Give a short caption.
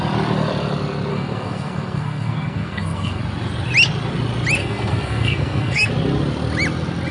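A vehicle engine running steadily with a low hum, broken by several short, high rising squeals.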